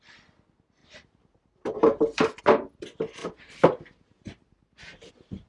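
Wooden duck ramps with cleats knocking and clattering against each other and the workbench as they are handled and set down: a dense run of sharp wooden knocks starting about one and a half seconds in, then a few lighter knocks.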